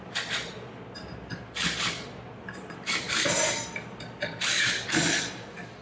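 Cordless drill running the air chamber's bolts down into the metal pump body in four short runs, the later two longer and louder than the first two.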